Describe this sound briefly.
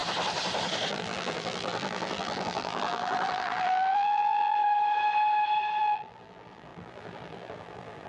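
Steam locomotive hauling coaches working past, mixed with heavy wind noise on the microphone.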